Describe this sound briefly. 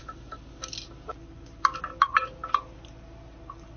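Metal winch hook clinking and knocking against a tractor's steel front frame as the winch line is hooked on: scattered sharp clinks.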